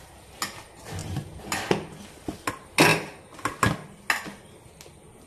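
Hand kneading damp poha (flattened rice) flour in a stainless steel bowl: irregular knocks and scrapes of hand and dough against the steel. The loudest comes a little past two and a half seconds in, and it dies down near the end.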